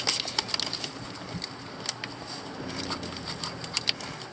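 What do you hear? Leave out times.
Hands working at the coolant temperature sensor's wiring connector and the plastic corrugated wire loom.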